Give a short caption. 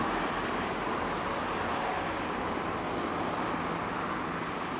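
A car passing by on the road.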